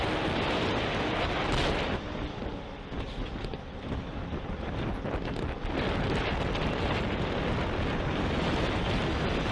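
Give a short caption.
A heavy truck passing right alongside a cyclist, its engine and tyres loud and close, with strong wind buffeting on the bike camera's microphone.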